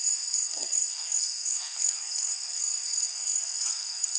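A night-time chorus of insects: a steady high-pitched trilling, with one caller pulsing evenly about two to three times a second.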